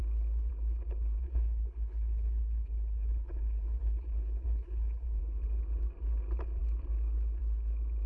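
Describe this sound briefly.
Wind buffeting the microphone of a bicycle-mounted GoPro while riding, a steady loud low rumble, with tyre noise on the pavement and a few faint rattles.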